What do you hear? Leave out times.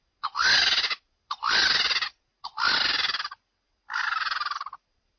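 A made-up creature call standing in for a death's-head hawkmoth.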